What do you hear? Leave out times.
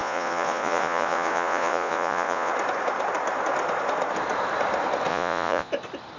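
Gauge One model train running along the track.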